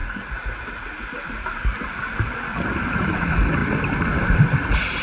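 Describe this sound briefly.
Scuba diver breathing underwater through a regulator.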